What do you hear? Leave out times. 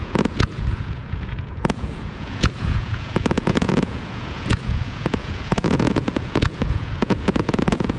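Aerial firework shells from a daytime smoke-and-colour display bursting in quick succession.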